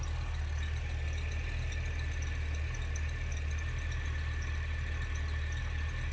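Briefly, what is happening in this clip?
Steady low rumble of wind from a shop fan blowing across the microphone. Through it runs the steady whine of a Cadillac CTS-V's electric intercooler coolant pump, jumpered on at the fuse box to prime and circulate coolant through the intercooler system.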